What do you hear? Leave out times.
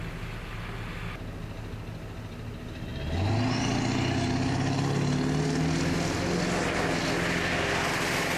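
Vehicle engines idling with a steady low hum.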